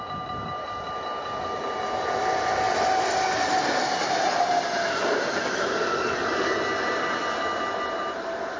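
Electric Sprinter commuter train passing at speed over a level crossing. Its rush of wheels and running gear builds to a peak about three and a half seconds in and then fades. Over it the crossing bell rings steadily and stops a couple of seconds before the end, as the barriers begin to lift.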